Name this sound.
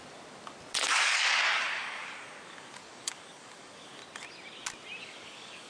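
gunshot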